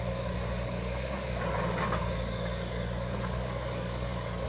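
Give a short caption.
Caterpillar 320D2 hydraulic excavator's diesel engine running steadily as it swings and digs in limestone.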